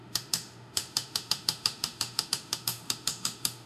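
Kitchen knife chopping a banana into slices on a granite countertop, the blade clicking sharply against the stone with each cut. Two cuts come first, then a quick even run of about five a second.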